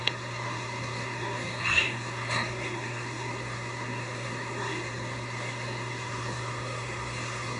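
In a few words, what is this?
elevator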